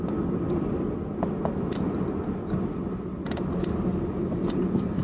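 Steady engine and road noise heard from inside a moving car's cabin, with a few faint clicks scattered through.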